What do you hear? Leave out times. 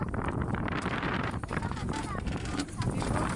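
Wind buffeting the microphone and water splashing against the hull of a small boat under way through choppy water.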